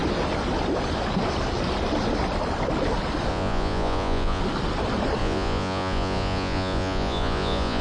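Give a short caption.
Steady running-water ambience with a few bird chirps.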